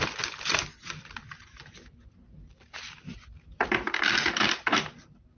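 A deck of tarot cards being shuffled by hand, in irregular bursts of card noise; the longest and loudest comes about three and a half seconds in.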